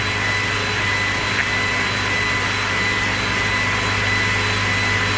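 Steady hiss with a low electrical hum and faint steady whistle tones: the background noise of an old broadcast audio line between announcements.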